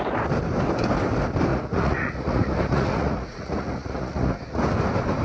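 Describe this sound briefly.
Strong gusty wind buffeting the microphone, with a few short knocks from the old sedan's loose, bent hood swaying and flapping in the gusts.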